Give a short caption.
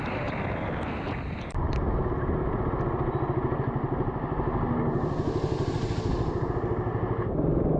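KTM RC 200's single-cylinder engine running as the motorcycle rides at low speed through town streets, with the sound shifting suddenly several times.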